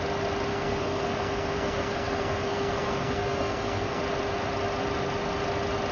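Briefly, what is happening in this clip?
Steady Boeing 737 Classic flight-deck noise during descent.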